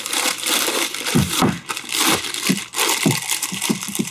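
Clear plastic bag crinkling and rustling as it is worked by hand around a freshly honed engine cylinder, with a couple of dull knocks about one and a half seconds in.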